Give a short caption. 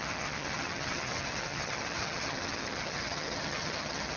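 Tortum Waterfall pouring into its plunge pool: a steady, dense rush of falling water with gentle slow swells.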